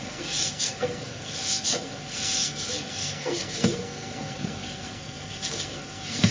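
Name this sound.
paintbrush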